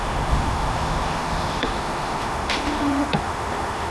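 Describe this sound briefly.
A disc golf drive off the tee.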